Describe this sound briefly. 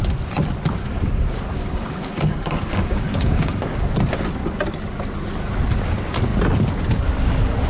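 Wind buffeting the microphone over a steady low rumble on a small boat at sea.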